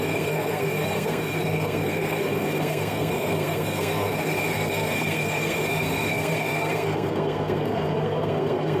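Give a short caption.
A metal lathe spins a cast-iron car brake disc while the cutting tool faces (resurfaces) its rough braking surface. There is a steady machine hum, with a high metallic squeal from the cut that wavers in pitch at times.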